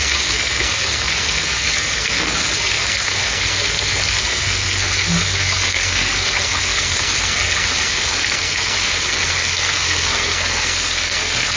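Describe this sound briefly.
Steady trickle of running water in a garden pond, picked up by a submerged camera.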